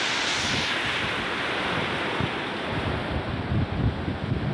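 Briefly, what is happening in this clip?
Hail and heavy rain pelting down in a dense, steady hiss during a hailstorm, with gusts of wind buffeting the microphone.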